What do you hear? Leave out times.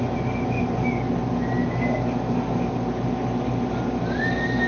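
A steady electrical hum runs throughout.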